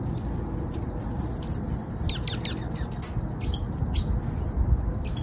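Small wild songbirds calling: scattered high chips, a brief high buzzy trill about one and a half seconds in, then a quick run of steeply falling whistled notes, over a steady low background rumble.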